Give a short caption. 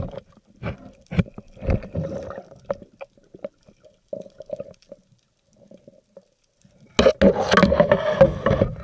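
Underwater recording of knocks, clicks and bubbling water as a speared fish is handled on a spear shaft.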